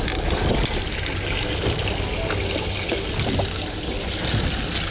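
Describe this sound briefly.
Wind buffeting the microphone over water washing against a small boat's hull, with a few faint clicks.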